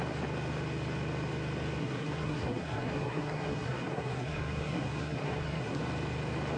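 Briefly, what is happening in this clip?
Triumph Thruxton 1200R's parallel-twin engine breathing through Arrow headers and Meerkat mufflers, heard from on the bike while cruising. The engine note holds at a steady pitch and volume, with no shifts or revving.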